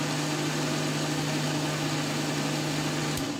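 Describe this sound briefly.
Electric mixer grinder running steadily with a constant hum, blending mango pulp and sugar in its steel jar.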